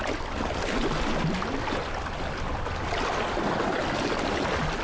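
Water splashing and flowing, an uneven rush that is loudest about a second in.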